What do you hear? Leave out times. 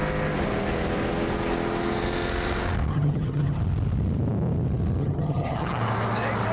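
Two V8 muscle cars, a Dodge Charger with a 392/426 stroker Hemi and a Camaro ZL1, accelerating at full throttle in a roll race, heard from inside a moving car with road and wind noise.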